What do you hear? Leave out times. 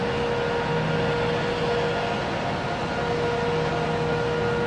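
Giant mining haul truck running on a haul road.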